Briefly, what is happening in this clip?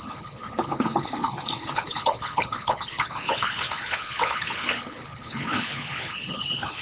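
Liquid organic fertiliser being poured from a plastic jerry can into a glass, with small clicks and knocks of the glass and can in the hands.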